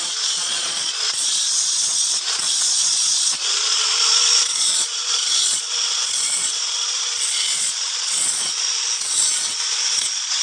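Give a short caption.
A few light metal clicks over a steady high chirring.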